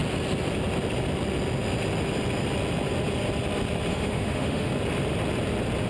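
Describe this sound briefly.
Onboard sound of a vintage open-wheel race car's engine under way at racing speed.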